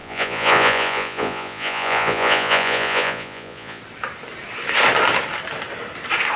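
Paper pages of a large coloring book being turned and smoothed flat by hand: several soft rustling swishes of paper.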